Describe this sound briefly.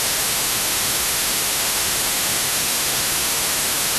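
Loud, steady static hiss, brightest in the treble, with no change at all.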